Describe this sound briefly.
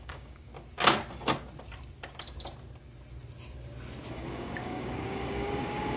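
A small electric fan switched on.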